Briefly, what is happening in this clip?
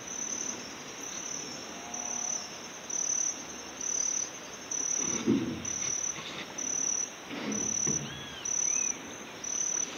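Crickets chirping.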